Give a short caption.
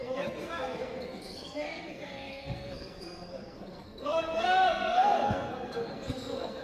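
A basketball being dribbled and bouncing on a hardwood-style court during a game, with players' voices calling out, all echoing in a large hall.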